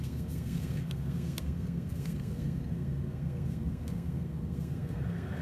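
A steady low hum, with a few faint light clicks as two small ESEE Izula fixed-blade knives are handled and turned over in the hands.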